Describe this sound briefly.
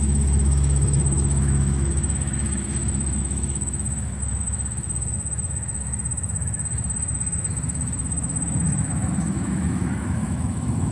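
Steady high-pitched insect trilling over the low hum of a motor engine that swells and fades.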